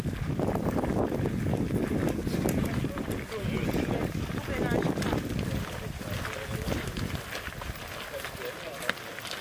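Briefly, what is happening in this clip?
Footsteps of a group walking on a gravel road, with indistinct voices among the walkers.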